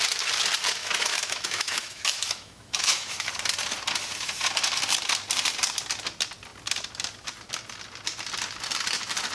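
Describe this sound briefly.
Cocoa powder and flour being sifted through a fine metal mesh sieve and poured into a glass mixing bowl: a steady, dry rasping hiss full of quick light taps, broken by a few short pauses.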